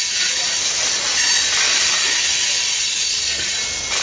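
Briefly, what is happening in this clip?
Loaded coal hopper cars of a freight train rolling past, their wheels running on the rail with a steady high hiss over a low rumble.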